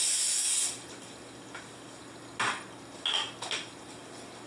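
Aerosol cooking spray hissing in one short burst of under a second, then a few sharp clicks and knocks as the can's plastic cap is snapped back on.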